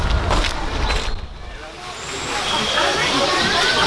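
Low rumble of wind and handling on a handheld microphone while walking on a dirt path, with step-like knocks, for the first half. After a short lull, a busy background of indistinct voices takes over.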